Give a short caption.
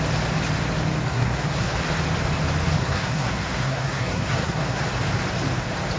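Steady outdoor background noise: an even, soft hiss with a faint low hum beneath it and no distinct events.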